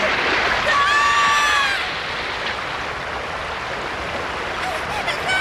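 Rushing water of a flooded stream in heavy rain, a steady roar throughout. About a second in, a child's voice cries out once in a long held wail lasting about a second.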